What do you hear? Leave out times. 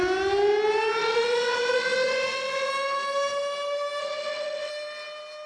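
Electric motor siren winding up: one long tone that rises steadily in pitch, levels off, and slowly fades away. It is the Ramadan siren that signals the hour to break the fast.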